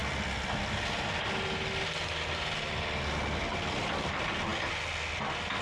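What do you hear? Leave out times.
Crawler dozer with a root rake working brush: its diesel engine runs steadily while the tracks clank and brush cracks, with a few sharp cracks and knocks along the way.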